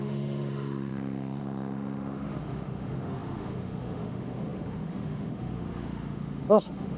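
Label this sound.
motorcycle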